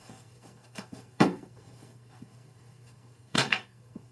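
Sharp clacks from hockey sticks and a tennis ball in play: a faint knock about a second in, a sharp clack half a second later, and a louder quick cluster of knocks near the end.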